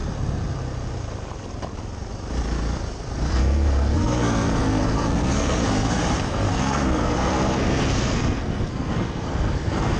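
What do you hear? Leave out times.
Yamaha TT-R250's single-cylinder four-stroke engine under a rider on a dirt track, revving up and down through the turns.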